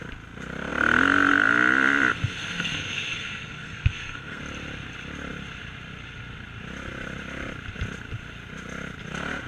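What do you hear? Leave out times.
Dirt bike engine revving up and dropping back again and again as the throttle is worked, in about seven swells.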